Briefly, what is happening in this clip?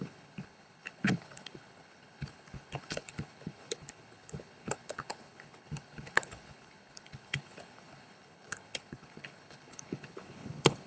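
Computer keyboard being typed on: irregular key clicks at an uneven pace, a few keystrokes much louder than the rest.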